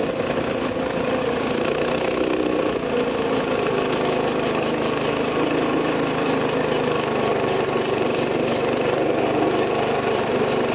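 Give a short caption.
Gas scooter engine running under way through a newly installed torque converter, its pitch rising and falling gently with speed.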